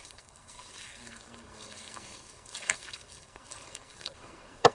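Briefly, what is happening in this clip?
Utensils clinking against a dish.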